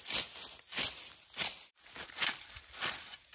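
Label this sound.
blade cutting grass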